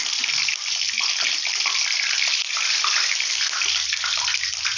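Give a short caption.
A few light clinks.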